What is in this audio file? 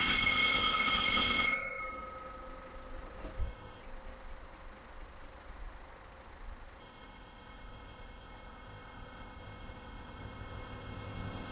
Train passing level crossing
Passage d'un TGV Inoui avec bruit des barrières automatiques. Amusez-vous à compter avec vos oreilles le nombre de wagons (ou voitures) de ce TGV.
Les commentaires sont aussi les bienvenus :-)
Passage of a TGV Inoui (high speed french train) with the noise of automatic barriers. Have fun counting with your ears the number of wagons on this TGV.
Want to support this sound project?
Many many thanks